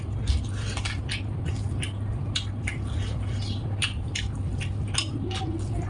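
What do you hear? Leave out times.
Eating by hand.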